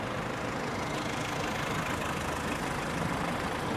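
Motor vehicle engine running in the street, a steady low rumble that grows slowly louder.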